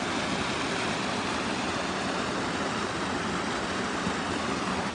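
Steady rushing of a small waterfall and rocky woodland stream.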